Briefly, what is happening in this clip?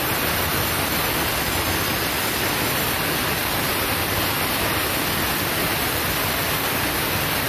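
Angle grinder with a thin cutting disc running under load, cutting straight through a floor tile: a steady, loud grinding hiss with no let-up.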